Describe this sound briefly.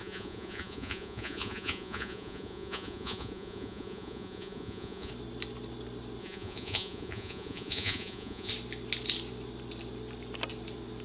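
A dog chewing a dehydrated buffalo tripe strip.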